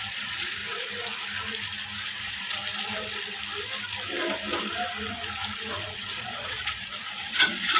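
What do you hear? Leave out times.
Taro root sizzling in hot oil in an aluminium pot, stirred with a perforated metal spatula that scrapes and clicks against the pot.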